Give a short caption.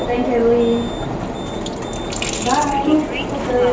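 Water running steadily from the flexible spout of an Enagic LeveLuk (Kangen) water ionizer into a plastic cup in a sink. The machine is on its strong acidic setting, which also puts out a pH 11.5 alkaline stream.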